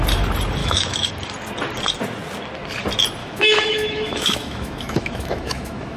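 Footsteps clicking on the hard floor of a parking garage. About three and a half seconds in, a short car horn beep sounds for about half a second.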